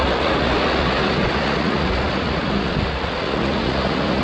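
Steady wash of ocean surf with wind buffeting the microphone, a gusty low rumble beneath the hiss of the water.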